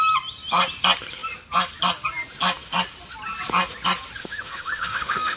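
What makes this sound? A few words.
goose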